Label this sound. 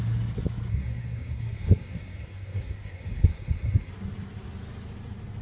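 car engine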